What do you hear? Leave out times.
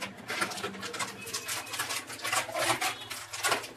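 Thin protective plastic film crackling and crinkling as it is peeled off a router's glossy top, in many small irregular crackles.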